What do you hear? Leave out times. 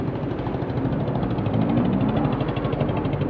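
Outdoor camcorder sound.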